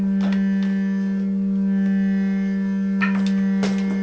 Sound Room In Marjaniemi, Hailuoto, Finnland - line tilt installation 03
Hailuoto, Finland, 24 May 2012